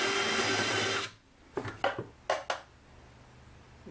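Cordless drill with a step bit running briefly to touch up a hole in a wooden plate, cutting off suddenly after about a second; a few sharp clicks and knocks follow.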